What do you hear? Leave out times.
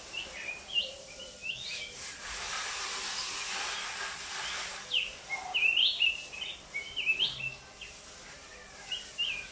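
Caged yellow songbird singing a steady run of quick, high chirps and short trills.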